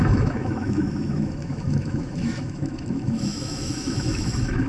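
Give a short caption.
Underwater sound picked up by a camera's microphone: a steady low rumble of water, broken by a few short hissing bursts and a few louder bubbling surges.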